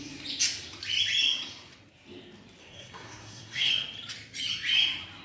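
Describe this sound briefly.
Budgerigar squawking.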